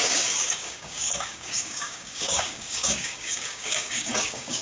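Whiteboard eraser wiping across the board, faint: one longer rub at first, then a string of short swipes.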